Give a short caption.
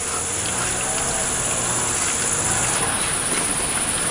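Steady high-pitched insect chorus, with a few light taps and knocks.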